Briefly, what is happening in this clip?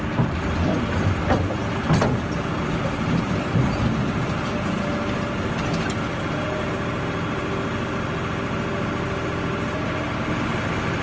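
Diesel engines of construction machines, a skid-steer loader and backhoe loaders, running steadily.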